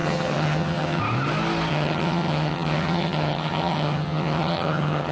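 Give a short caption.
A car doing a burnout.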